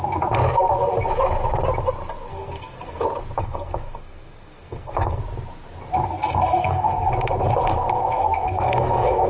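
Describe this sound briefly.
Electric-powered Allis-Chalmers Model G tractor working a basket weeder: a steady mechanical hum with rattling and clicking from the implement.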